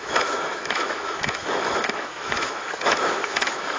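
Footsteps walking on a gravel-and-dirt track, crunching at about two steps a second.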